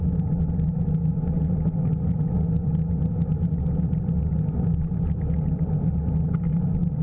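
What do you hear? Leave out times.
Steady low rumble of wind and road vibration on a bicycle-mounted action camera as the bike rolls along.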